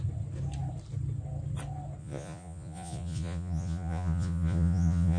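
A bird cooing softly in a repeated series of short notes, about two a second, over a steady low rumble, with scattered small clicks from eating at the table.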